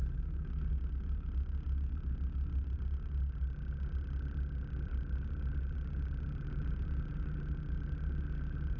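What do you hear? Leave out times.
Motorcycle engine running at cruising speed on the move, with wind rushing over the microphone and a steady high whistle on top.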